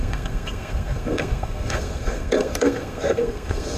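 Handling noise as a largemouth bass is held and a frog lure is worked out of its mouth: a low rumble with faint clicks, and one sharp click about one and a half seconds in.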